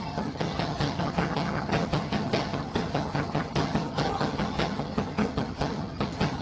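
Rapid, steady drumbeat for a cheer-dance routine, about four sharp hits a second, with voices shouting over it.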